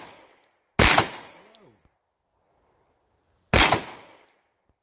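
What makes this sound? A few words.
pistol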